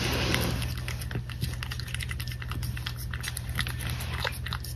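A cat licking a churu paste treat from a dish: a fast, irregular run of faint little clicks of the tongue, over a steady low hum.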